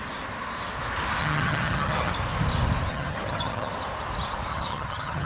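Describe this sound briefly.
Small birds singing outdoors.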